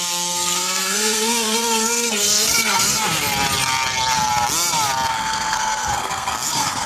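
Losi DBXL gas RC buggy's two-stroke engine with a Dominator tuned pipe, running at speed and revving up and down several times, with quick sharp throttle blips about five seconds in and again near the end.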